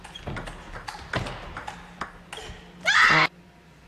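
Table tennis rally: the ball clicking sharply off bats and table, about two to three hits a second. Then, about three seconds in, a short loud shout rising in pitch as the point is won, which cuts off suddenly.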